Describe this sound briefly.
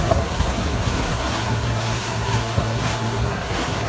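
Small outboard motor running at speed on an aluminium dinghy, with a steady thin whine over the engine and heavy wind buffeting the microphone.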